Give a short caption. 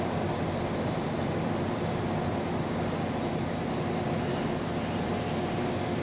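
Scania P410 truck heard from inside the cab while driving: a steady engine drone with a constant whine over tyre and road noise, holding one pitch without revving up or down.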